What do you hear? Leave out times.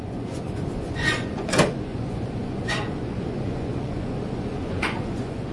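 Hands handling a crinkly plastic sheet around a steel fuel tank and its mounting straps: a string of short rustles and taps.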